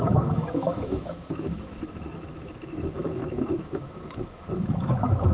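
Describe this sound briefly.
Scuba breathing through a regulator underwater.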